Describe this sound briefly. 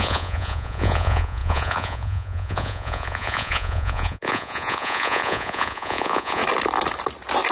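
Irregular crackling and snapping of cabbage leaves and stems being cut and stripped at harvest.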